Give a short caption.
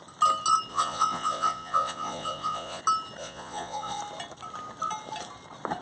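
Animal calls.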